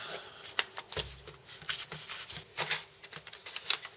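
Card packaging of a metal model kit being torn open by hand: a run of crackles and rips, with a dull thump about a second in.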